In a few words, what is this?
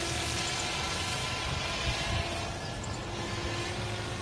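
model aircraft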